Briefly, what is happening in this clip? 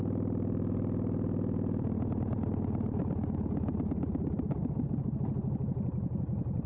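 A 2004 Big Dog Ridgeback chopper's 1750 cc V-twin engine running.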